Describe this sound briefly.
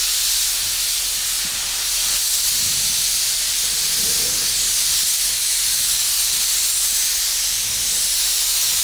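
Gravity-feed spray gun hissing as it sprays clear coat loaded with silver metal flake.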